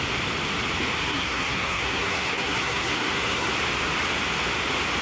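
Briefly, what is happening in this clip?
Steady rush of shallow sea water washing over sand at the water's edge.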